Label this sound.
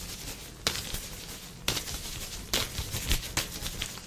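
gloves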